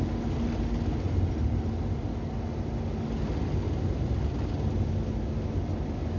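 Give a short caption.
Car engine running steadily, with tyre and road rumble from driving on snow, heard from inside the cabin.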